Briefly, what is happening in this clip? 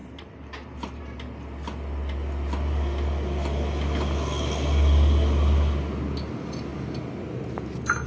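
Hand-lever diesel injector nozzle tester being pumped.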